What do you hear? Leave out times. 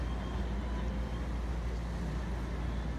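Steady harbour-front ambience: a constant low rumble with an even hiss above it and no distinct events.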